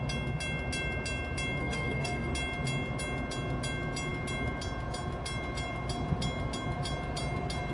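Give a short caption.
Freight train with a diesel locomotive and loaded tank cars approaching with a steady low rumble.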